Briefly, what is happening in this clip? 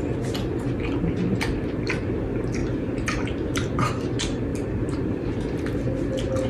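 Close-up chewing of juicy fruit.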